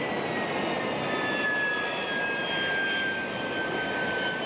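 Harrier jump jet's Rolls-Royce Pegasus turbofan running on deck: a steady jet rush under a high whine that falls in pitch over the first two seconds or so, then holds steady.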